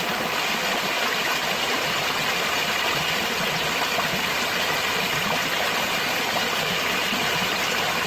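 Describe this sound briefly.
Flowing stream running steadily, an unbroken rush of water with no change in level.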